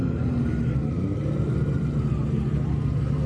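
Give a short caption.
Car engines idling, with a few revs that rise and fall, over the chatter of a crowd.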